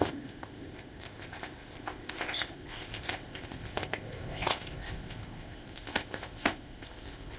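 Thin clear plastic bottle, used as a plant pot, crackling and crinkling in irregular sharp clicks as it is squeezed and worked off a root-bound plant.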